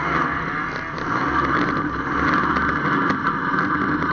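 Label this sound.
stock car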